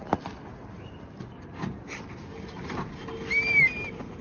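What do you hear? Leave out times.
Black kites moving in an aviary.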